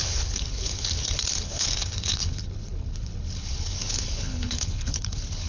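Metal lanyard clips and keyrings jingling and clicking as they are handled on a display rack, with a cluster of clicks between about one and a half and two and a half seconds in, and a couple more near the end.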